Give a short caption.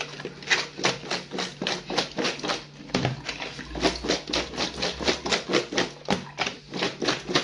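Peeled green bananas being washed by hand in a plastic basin of water in a steel sink: a rapid, irregular clatter of knocks as they are rubbed and jostled against the basin, with water sloshing and being tipped out into the sink.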